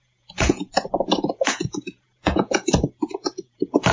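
Typing on a computer keyboard: quick runs of key clicks with two short pauses, and a few keys struck harder than the rest.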